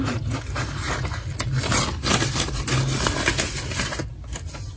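Paper banknotes being handled, a run of short rustles and light scrapes, as counted cash is sorted for a budget envelope.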